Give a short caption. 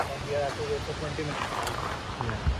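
Indistinct voices of people talking, with wind rumbling on the microphone and a few light knocks.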